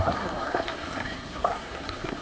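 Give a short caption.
Muffled sound of water heard through a submerged camera.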